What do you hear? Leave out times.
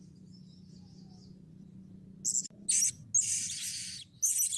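Blue-crowned hanging parrot (serindit) giving short, sharp, high-pitched chirps in quick runs.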